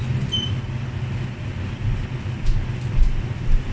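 A door being opened, with a brief high squeak near the start, over a steady low hum. A few dull thumps follow in the last second or so, like footsteps on a wooden floor.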